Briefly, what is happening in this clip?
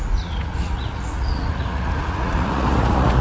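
Wind and road rumble on the camera while riding a bicycle.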